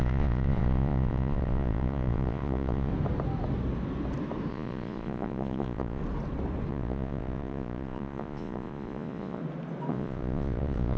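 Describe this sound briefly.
Wind buffeting the microphone, with road and traffic noise, as a small electric scooter rides along a city street.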